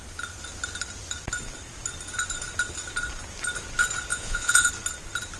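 Small bell on a working springer spaniel's collar tinkling in irregular jingles as the dog hunts through brush, a little louder about two-thirds of the way through. A faint low rumble of wind on the microphone lies underneath.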